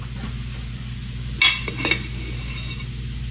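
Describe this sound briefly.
A glass jar of baking soda clinks as a scoop works at its rim.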